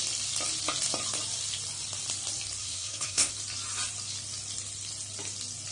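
Chopped green chillies and cumin seeds sizzling in hot oil in a pan, a steady frying hiss that fades slightly, being fried till browned. A few sharp clicks of a spatula stirring them, the loudest about three and a half seconds in.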